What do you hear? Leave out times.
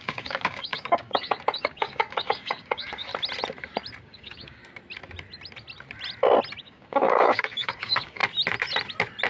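A brood of newly hatched chicks peeping in a continuous rapid chorus of short high calls as they feed, with a few louder, fuller calls scattered through.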